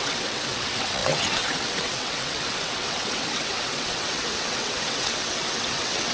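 A swollen, muddy river after heavy rain, rushing steadily over rocks with an even hiss.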